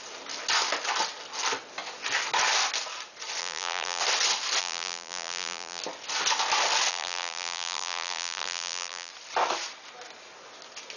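Plastic wrap pulled off its roll from the box and crinkling in irregular bursts, with a single sharp knock near the end.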